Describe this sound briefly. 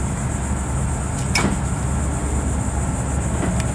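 Small metal parts clicking and clinking as needles are handled in a metal fixture on a hot stamping machine.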